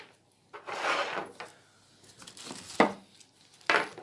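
Water purifier filter cartridges being taken out of their box and handled: a rustling scrape about a second in, then a sharp knock about three seconds in and two more knocks near the end.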